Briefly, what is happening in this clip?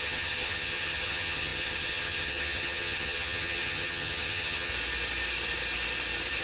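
CNC router running while machining a block of tooling board: steady machine noise, a strong high hiss over a low hum, with several constant tones and no change in level.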